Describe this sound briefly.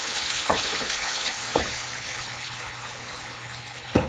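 Vegetables sizzling in a hot nonstick wok, the sizzle dying down as chicken broth is poured in, with several sharp knocks of a utensil against the pan as it is stirred.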